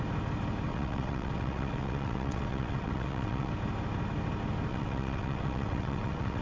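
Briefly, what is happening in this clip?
Diesel semi-truck engine idling steadily, heard from inside a truck cab.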